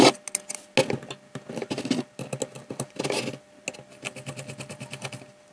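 Small steel parts of a bench vice's quick-release mechanism, a spring-loaded latch on a steel bar, clicking and scraping as they are handled and fitted together on a wooden bench. There are two sharp metallic clicks near the start and about a second in, then a run of lighter ticks and scrapes.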